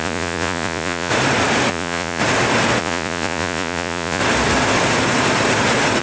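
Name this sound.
rain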